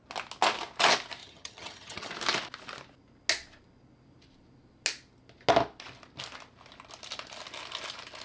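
Crinkling of a clear plastic bag and rustling of a coil of 3D-printer filament being unwound, broken by a few sharp clicks, among them the snip of flush cutters through the filament.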